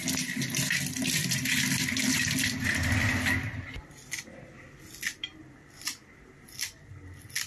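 Tap water running over hands and fresh herbs into a stainless steel sink for about four seconds, then stopping. This is followed by a few sharp clicks, about one a second.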